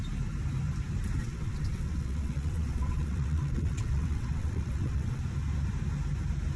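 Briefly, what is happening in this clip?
Volvo semi-truck's diesel engine running under way, heard from inside the cab as a steady low rumble.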